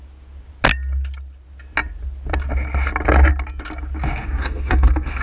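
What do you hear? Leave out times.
Suppressed AR-15 firing a series of sharp shots, heard from a GoPro mounted on the rifle's rail.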